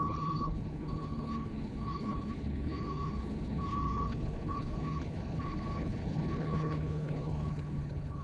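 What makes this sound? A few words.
backup alarm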